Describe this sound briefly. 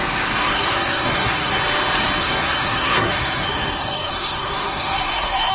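Peerless VB-1820XL vertical band saw running with a steady whine of several fixed tones.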